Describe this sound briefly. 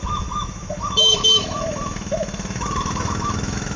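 Doves cooing from the trees in short repeated rippling phrases.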